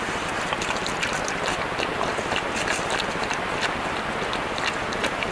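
White-tailed deer stepping and foraging in dry leaf litter: irregular crackles and clicks of leaves and twigs under hooves, over a steady hiss, with the sharpest crackles about five seconds in.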